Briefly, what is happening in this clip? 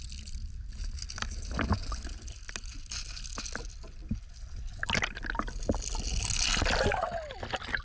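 Water sloshing and gurgling around a camera held at and just below the surface beside a boat hull, with irregular splashes and knocks.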